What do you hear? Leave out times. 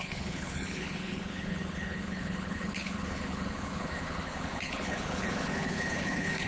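The V8 diesel of a Scania R580 tractor unit runs as it slowly pulls a heavy multi-axle lowbed trailer past, getting louder as the rig comes alongside.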